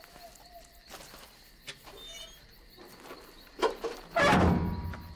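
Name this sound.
truck door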